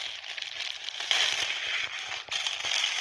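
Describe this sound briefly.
Clear plastic gift wrap crinkling and rustling as it is pulled open and pushed aside by hand, in uneven surges with short lulls.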